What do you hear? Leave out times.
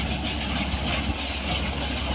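A tractor's diesel engine runs steadily, driving a groundnut thresher whose drum turns under a constant load as peanut plants are fed through it.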